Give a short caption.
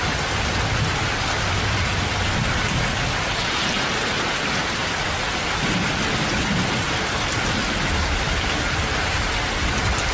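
Heavy rain pouring steadily, with low rumbles of thunder swelling up a few times.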